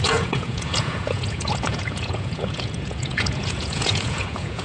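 Water splashing and sloshing in short bursts: a quick cluster of splashes in the first half second, then a few scattered splashes.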